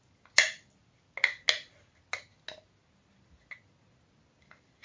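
Metal spoon clicking and tapping against a glass jar and glass bowl while scooping out thick chocolate spread: a string of short, sharp, irregular clicks, the loudest in the first three seconds and fainter after.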